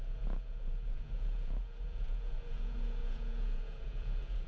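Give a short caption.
Heavy farm machinery running with a steady deep rumble while a feed mixer is loaded, with several sharp knocks and clatters scattered through.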